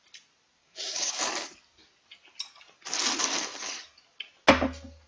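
Two long slurps of clam kalguksu noodles and broth from a bowl held at the mouth, about a second each, followed by one sharp loud knock near the end.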